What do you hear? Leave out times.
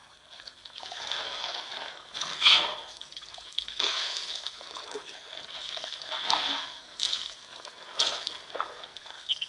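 Herd of African elephants drinking at a waterhole: irregular splashing and trickling of water as trunks draw it up and spill it, in uneven bursts of varying loudness.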